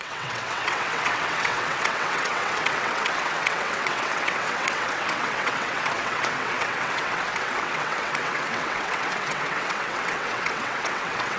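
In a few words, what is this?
applause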